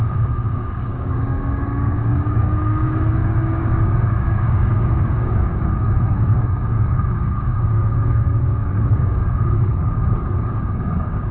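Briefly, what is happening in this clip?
Motorcycle riding heard from the bike itself: heavy wind rush on the microphone over the engine, whose note slowly rises and drops back several times as it speeds up and shifts.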